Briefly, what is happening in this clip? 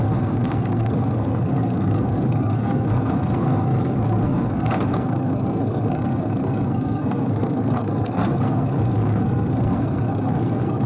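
Loud, steady city traffic noise heard from a bicycle riding alongside: car and truck engines running past, with a few short sharp clicks or knocks scattered through it.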